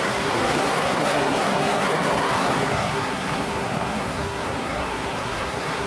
溪口, 淡水區, New Taipei City - sound of the waves
Sound of the waves, coastal
Zoom H2n MS+XY
New Taipei City, Tamsui District, 21 November 2016, 16:28